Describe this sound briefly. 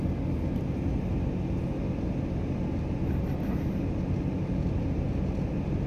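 Steady engine and road noise heard inside a moving car's cabin.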